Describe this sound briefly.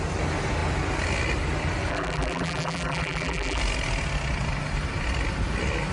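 A tractor engine running steadily.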